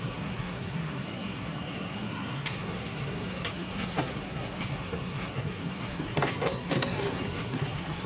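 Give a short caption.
Doosan DX235LCR-5 short-tail-swing excavator running steadily under load as it swings, digs and loads a truck, its diesel engine and hydraulics holding an even drone.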